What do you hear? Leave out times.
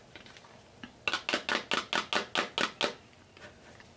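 Glittered cardstock panel tapped repeatedly against the work surface to knock off excess loose glitter.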